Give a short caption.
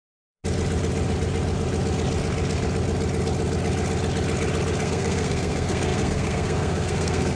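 Antonov An-2 biplane's nine-cylinder radial engine running steadily on the ground, loud and even.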